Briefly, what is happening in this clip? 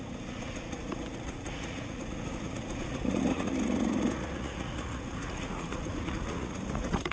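KTM 200 XC-W two-stroke single-cylinder dirt bike engine running under load while being ridden along a trail, revving up and down with the throttle.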